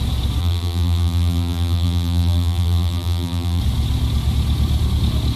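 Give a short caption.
Light aircraft's piston engine idling steadily, heard from inside the cockpit.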